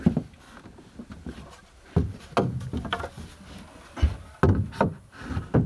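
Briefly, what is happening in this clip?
Irregular wooden knocks, clacks and thuds as pine 2x4 boards are set down and shifted on a plywood deck, with footsteps on the plywood.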